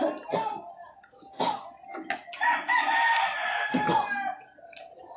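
A rooster crows once in the middle, a long pitched call of about two seconds, over short clicks and smacking sounds of mussels being eaten by hand.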